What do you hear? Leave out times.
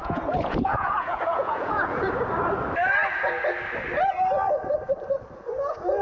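Water rushing and splashing down a water slide as riders slide through it, with wordless shouts and voices over the splashing.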